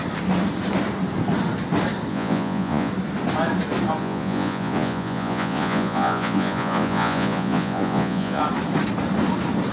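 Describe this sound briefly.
Chicago, North Shore & Milwaukee interurban car 251 heard from inside the car while it rides: a steady rumble of wheels on rail with irregular clicks and rattles from the car body.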